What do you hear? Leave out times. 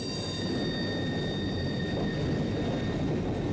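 Loaded ballast hopper cars of a freight train rolling past close by: a steady rumble of steel wheels on the rail.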